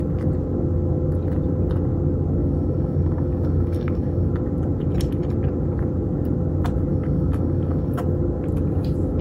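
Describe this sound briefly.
A cat crunching dry kibble: scattered small, crisp crunches and clicks in bursts, over a steady low hum.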